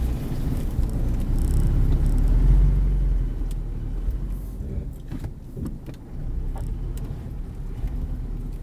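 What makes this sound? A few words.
car engine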